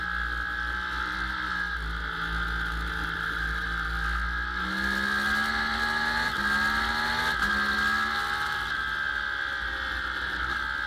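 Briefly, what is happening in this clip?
Sportbike engine under way on a racetrack, heard from a camera on the bike, with heavy wind rush. The engine note sinks as the bike slows for a bend.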